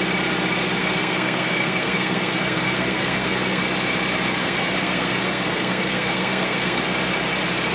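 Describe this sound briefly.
Woodland Mills portable band sawmill's gas engine running hard while the band blade saws lengthwise through a log.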